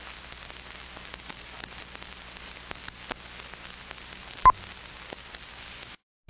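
Steady hiss and faint crackle of an old film optical soundtrack, with scattered small clicks, and one sharp, short, loud beep-pop about four seconds in, like the sync pop on film leader. The hiss cuts off abruptly near the end, followed by a brief blip.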